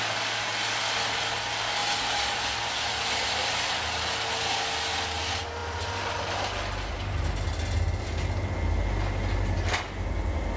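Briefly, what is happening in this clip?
Underground mining machinery running.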